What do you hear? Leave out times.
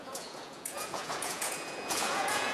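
Sharp knocks and clicks from foil fencers' feet and blades on the piste, several in quick succession, echoing in a large hall.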